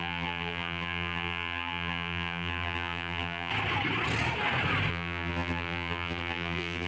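Mahindra 575 DI tractor's diesel engine running hard under heavy load, its rear wheels digging into loose soil. Its pitch wavers, and it gets louder from about a second in.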